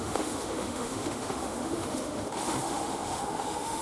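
Thick mushroom cream sauce simmering in a frying pan, a faint steady bubbling hiss, while a wooden spoon stirs it with a few faint clicks against the pan.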